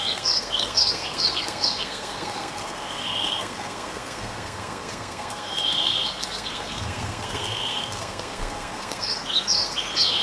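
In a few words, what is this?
songbird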